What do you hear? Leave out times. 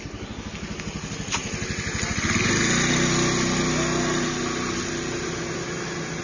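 A motor vehicle's engine passing by.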